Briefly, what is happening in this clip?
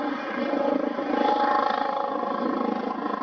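Jet engine noise from an F-15J's twin F100 turbofans at approach power, gear down on its landing approach.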